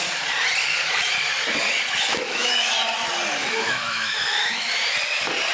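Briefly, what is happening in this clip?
Several electric RC UTV trucks racing on a concrete floor: overlapping motor whines rising and falling in pitch as they speed up and slow down, with scattered sharp knocks from landings and hits against the ramps.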